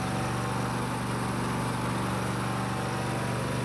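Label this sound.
truck engine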